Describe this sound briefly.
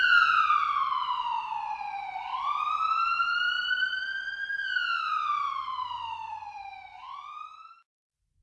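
Emergency-vehicle wail siren.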